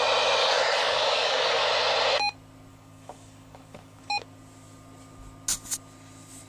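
UHF radio's receiver static hissing, cut off suddenly about two seconds in with a short key beep as the channel is changed. A second key beep follows near the middle, then two soft clicks about five and a half seconds in.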